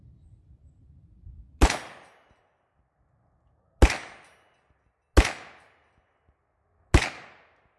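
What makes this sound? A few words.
rifle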